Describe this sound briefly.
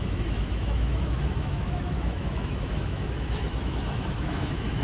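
Steady low rumble of street traffic noise.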